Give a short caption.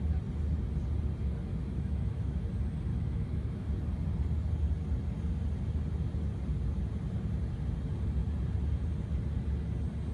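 Steady low rumble of an airliner's jet engines and rushing air, heard from inside the passenger cabin on final approach.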